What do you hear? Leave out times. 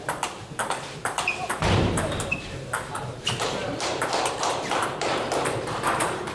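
Table tennis balls clicking off bats and tables in quick irregular runs, from the rally at the near table and others around the hall.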